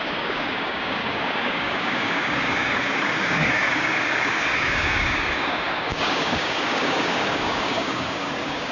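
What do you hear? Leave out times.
Snowmelt stream running over rocks and gravel, a steady rush of water.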